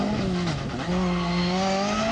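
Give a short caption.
Ford Sierra RS500 Cosworth rally car's turbocharged four-cylinder engine driven hard. Its pitch climbs and drops again and again as it revs up and comes off the throttle.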